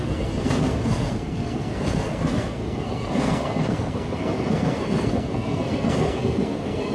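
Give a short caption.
Freight train's container wagons rolling past at speed, with a steady clickety-clack of wheels over the rail joints.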